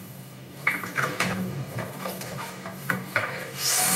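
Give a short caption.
Small clicks and light knocks of metal door hardware being handled and fitted with a hex key.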